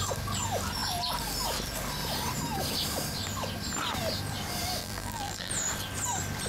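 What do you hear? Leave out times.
Fox-red Labrador retriever puppy whining faintly in a string of short, wavering whimpers while it pesters its mother to suckle.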